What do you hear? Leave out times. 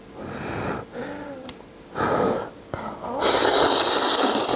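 Close-up mouth sounds of a man eating soupy instant ramen noodles.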